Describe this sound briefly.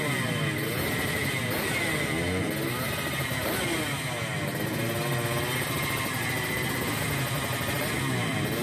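Yamaha RX-King racing engine, a single-cylinder two-stroke bored to 140 cc, with an expansion-chamber exhaust, revved over and over with no load: the pitch climbs and drops again and again in quick throttle blips.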